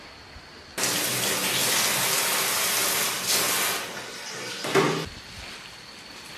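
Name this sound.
water tap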